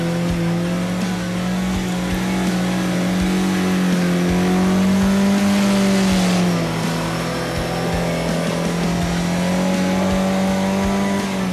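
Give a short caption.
A 4x4 SUV's engine pulling at steady revs as it drives through muddy ruts.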